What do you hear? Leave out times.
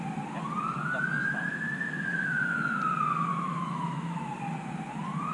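A siren wailing.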